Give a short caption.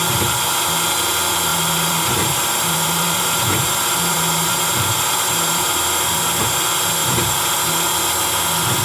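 CNC mill spindle running steadily with a high whine while a small end mill engraves lettering into a metal AR-15 pistol grip.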